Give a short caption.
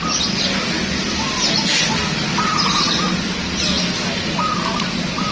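Many caged zebra doves (perkutut) cooing, their quick fluttering coo phrases repeating and overlapping one another, with a few short high chirps. Two sharp clicks cut through.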